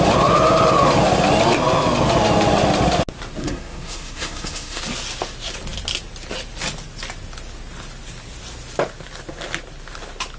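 Electric sewing machine running for about three seconds, its motor speeding up and then slowing, then stopping abruptly. Scattered light clicks and taps follow.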